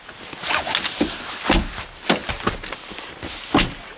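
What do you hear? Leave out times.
Camping gear being handled and packed up.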